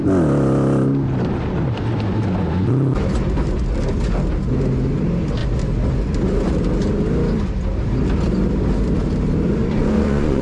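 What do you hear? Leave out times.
Off-road buggy engine revving hard, its pitch rising and falling again and again, over a heavy low rumble heard inside the cabin on rough ground.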